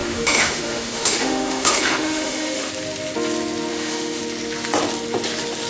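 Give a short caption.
Boiled potato cubes frying in a metal kadhai with a steady sizzle, broken by the irregular scrapes and knocks of the food being stirred and tossed against the pan.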